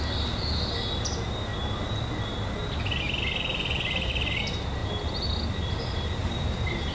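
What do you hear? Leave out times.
Rainforest ambience: a steady chorus of insects with high continuous tones over a low rush of water.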